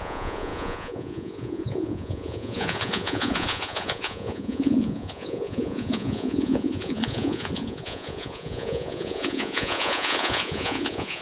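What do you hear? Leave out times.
Domestic pigeons cooing, with several short bursts of rapid wing flapping.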